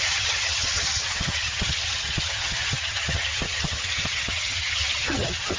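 Hairtail fish pieces frying in hot oil in a pan: a steady sizzle with constant crackling pops.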